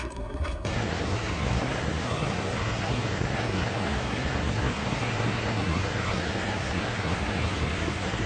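Steady rushing roar of the Animas River below the trail, cutting in abruptly about half a second in after a few footsteps on the trail.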